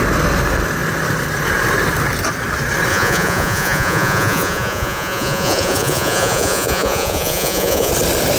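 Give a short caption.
Off-road 4x4 driving slowly over a rough, washed-out dirt trail: engine running steadily.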